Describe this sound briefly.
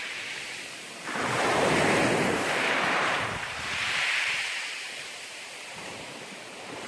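Small waves breaking and washing up over a pebble beach.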